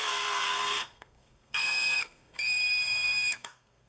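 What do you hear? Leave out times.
Electric drill spinning a mixing attachment through dough in a metal bowl.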